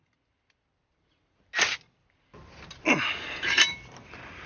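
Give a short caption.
Cordless impact wrench hammering under load on a Torx bit socket, in two runs.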